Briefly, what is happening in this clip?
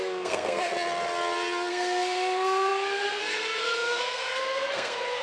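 Ferrari Formula 1 car engines running at high revs.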